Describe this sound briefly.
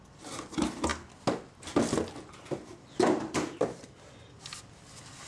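Handling noise as a wooden phonograph motor board carrying a Victor spring motor is lifted and turned over on a cardboard box.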